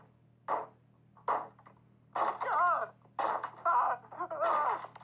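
Three short bangs on a door, about three-quarters of a second apart, then a loud, drawn-out voice rising and falling in pitch.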